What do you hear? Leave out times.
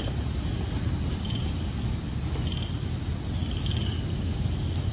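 Night insects calling.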